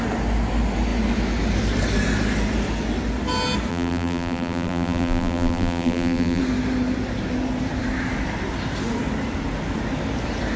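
Heavy city buses running and pulling away in dense traffic: a steady low engine rumble with a held drone. A brief horn toot about three seconds in.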